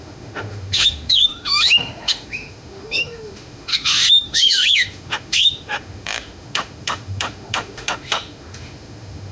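Javan myna calling: a varied run of sharp chips, harsh squawks and wavering whistled notes, ending in a quick string of short sharp notes that stops about a second before the end.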